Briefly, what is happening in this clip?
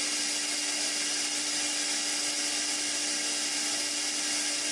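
CNC router's electric spindle running steadily at speed while its bit cuts a slot into a white-faced wooden disc: a steady whine of several high and low tones over a continuous cutting hiss.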